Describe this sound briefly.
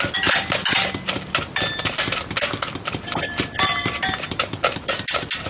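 Kitchen clatter: an irregular run of knocks and clinks from a metal sieve, glass bowls and utensils being handled while baking.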